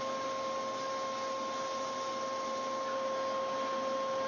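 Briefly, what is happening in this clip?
CNC milling machine's spindle cutting metal with an end mill: a steady, even hum of two fixed tones over a hiss.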